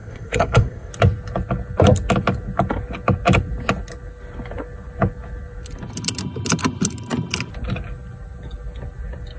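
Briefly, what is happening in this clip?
Irregular light clicks and taps of a Torx screwdriver turning the T27 bolt that holds the steering-wheel airbag, the metal bit working in the bolt head.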